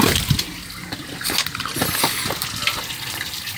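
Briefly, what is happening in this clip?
Water dripping and trickling.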